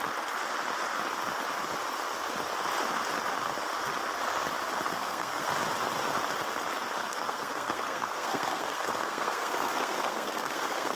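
Heavy typhoon rain pouring onto a wet concrete road, a dense, steady hiss that cuts off suddenly near the end.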